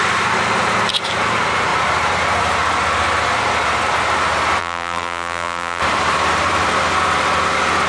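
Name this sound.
motorcycle engine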